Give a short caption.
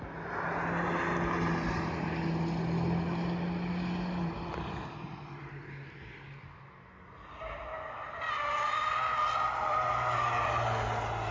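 Performance cars driven hard past a race-track verge, one after another: each engine note swells as the car approaches and fades as it goes by. Three passes are heard.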